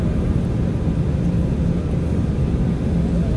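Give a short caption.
Steady low rumble of a jet airliner's engines and airflow, heard inside the passenger cabin during the descent to land.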